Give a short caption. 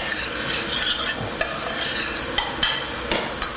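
Drained boiled potatoes being mashed by hand in a pan, with a steady sizzling hiss and scattered short knocks of the utensil against the pan.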